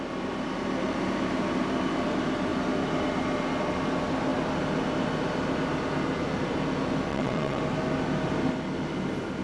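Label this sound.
tram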